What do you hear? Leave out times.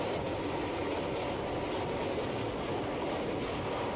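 Passenger train rolling slowly out of a station, a low rumble with a few sharp knocks, heard from an open coach doorway.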